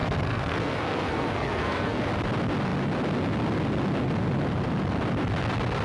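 Explosive charges blasting rock on an iron-ore ridge: a loud, continuous rumbling roar with no separate bangs, broken once by a brief gap near the end.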